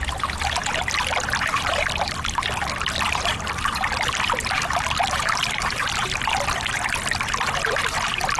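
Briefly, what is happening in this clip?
A small stream splashing down a little cascade over rocks into a pool, a steady, busy trickle with fine splashes.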